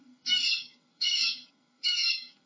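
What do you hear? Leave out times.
Eurasian bullfinch calling.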